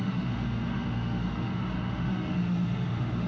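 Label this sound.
rock band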